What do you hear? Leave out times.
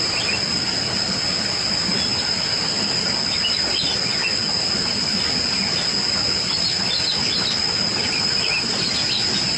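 A steady high-pitched insect trill, like crickets.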